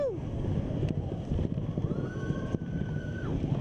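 Roller coaster train rumbling and rattling along its track. A rider's held whoop trails off just as it starts, and a higher-pitched held cry rises and falls from about two seconds in to three and a half.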